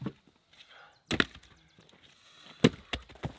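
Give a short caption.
Axe blows splitting firewood rounds held inside a tyre: sharp chops and cracks of splitting wood.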